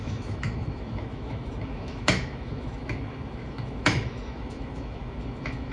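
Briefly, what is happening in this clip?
Scattered sharp metallic clicks and light ticks of a screwdriver working screws into a ceiling fan's metal light kit housing, with three louder clicks spread through.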